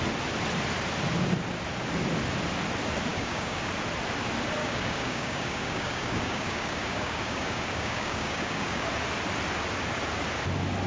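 Rain falling on wet pavement, a loud, even hiss. A car engine's low hum comes in near the end.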